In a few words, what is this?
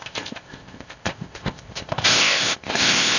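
cordless drill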